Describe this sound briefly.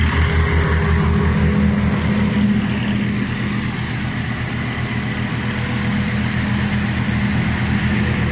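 SP-10 blueberry harvester running steadily at work.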